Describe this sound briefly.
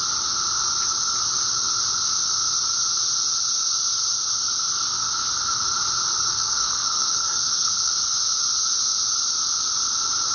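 Mass chorus of Brood XIII seventeen-year periodical cicadas, males calling in the trees to attract mates. It is a loud, steady, unbroken high-pitched drone with a fainter, lower whine beneath it.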